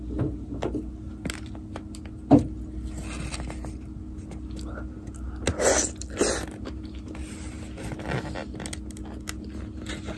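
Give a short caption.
Close-up eating of a takeout beef-and-kimchi rice bowl: chewing and crunching, with scattered sharp clicks and scrapes of chopsticks against the plastic container.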